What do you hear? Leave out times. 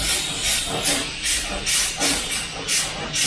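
Mr Hobby gravity-feed airbrush hissing as it sprays white paint past a hand-held shield.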